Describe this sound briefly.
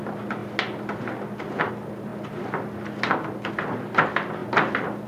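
A sharp click.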